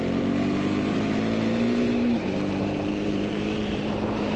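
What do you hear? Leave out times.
Motorcycle engine heard from the rider's seat while riding.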